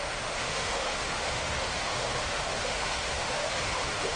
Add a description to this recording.
Near Gaberje - Under stone birdge on stream Branica. Lom Uši Pro, Mix Pre3 II